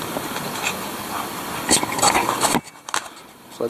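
A plastic air-intake pickup tube being handled: a faint rustle, then a few sharp plastic clicks from about two seconds in, the third the loudest.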